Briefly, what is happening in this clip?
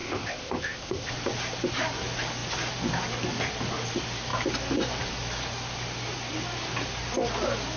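Large kitchen knife slicing raw squid into thin strips on a wooden cutting board.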